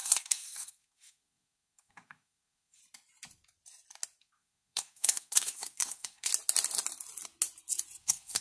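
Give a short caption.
Crinkling and tearing of plastic seasoning packets, and chopsticks mixing sauce through soupless instant ramen noodles in a bowl, in a run of crackly, rustling bursts.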